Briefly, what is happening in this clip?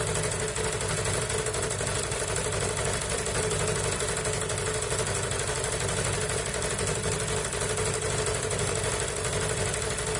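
Small petrol engine of a homemade generator, driving an induction motor used as an alternator, running at a steady speed under constant electrical load (a 1 kW heater and a 100 W lamp). It is an even drone with a steady whine, with no change in speed.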